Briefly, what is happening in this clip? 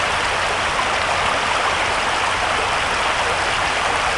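Shallow creek water running over rocks, a steady, even babble with no change.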